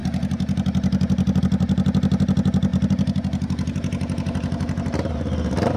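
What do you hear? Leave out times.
Venturi 500 motorcycle engine running at idle with a steady exhaust beat.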